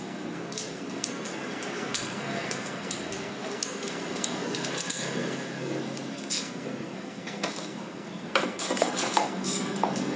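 Metal hand tools clinking and clicking: a ratchet and socket working the bolts of a car's air filter box, in scattered sharp taps over a steady low hum.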